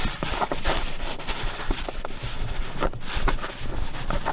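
Scratchy rubbing of fingers on cloth car headliner fabric, with irregular small clicks, as a clear-headed twist pin is pushed into the sagging headlining and twisted into the board underneath.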